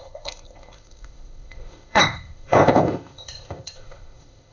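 Sweet-and-sour mix poured from a small glass pitcher, followed about one and a half seconds in by two sharp glass clinks a little over half a second apart, then lighter clinks of glassware being handled.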